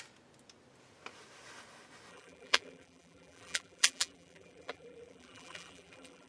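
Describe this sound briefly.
A scattered series of sharp clicks or snaps, about eight of them.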